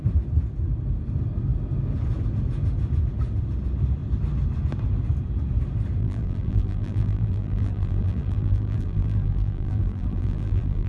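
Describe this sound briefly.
Airbus A320 cabin noise on the landing rollout: a steady, heavy low rumble from the engine running with its thrust reverser deployed and the wheels rolling on the runway.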